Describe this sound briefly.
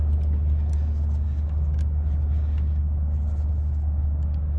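2004 Yamaha V-Star 1100's air-cooled V-twin engine running at idle, just after its carburettors were cleaned.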